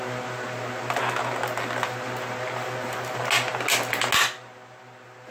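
Small hard plastic toy-figure accessory pieces being handled: light rustling, then three sharp plastic clicks about half a second apart, over a steady low hum.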